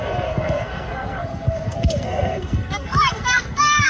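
Children's high-pitched shouts from the pitch in the last second or so, with a couple of dull thuds of a football being kicked on the turf about two and three seconds in.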